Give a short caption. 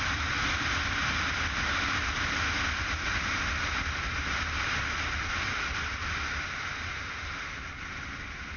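Honda CBR919RR inline-four engine running under load at track speed, mixed with wind rush over the bike-mounted microphone.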